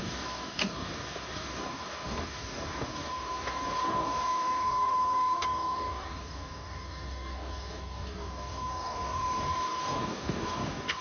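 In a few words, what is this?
vehicle warning chime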